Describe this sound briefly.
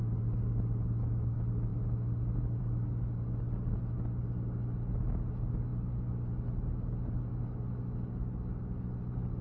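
Supercharged Kubota D722 three-cylinder diesel droning steadily at full throttle in fifth gear, heard from inside the car's cabin with road noise, as the car slowly gains speed. The engine is held back by a fuel rack limiter that stops the governor from opening the fuel rack fully.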